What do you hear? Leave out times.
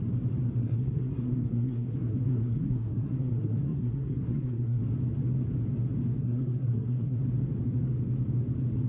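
Steady low cabin drone inside an Airbus A330-900neo airliner in flight: the Rolls-Royce Trent 7000 engines and the air rushing past the fuselage, heard from a window seat beside the wing.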